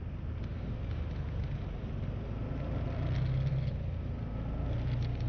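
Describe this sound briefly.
ATV (quad bike) engine running as it rides over sand, its pitch and level rising and falling with the throttle.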